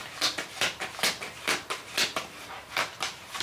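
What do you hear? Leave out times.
A deck of tarot cards being shuffled by hand: a faint, quick run of soft card clicks.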